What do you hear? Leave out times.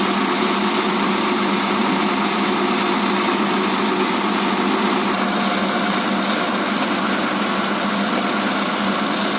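Crane truck's diesel engine running at a steady speed, powering the truck-mounted Palfinger knuckle-boom crane as the boom is moved.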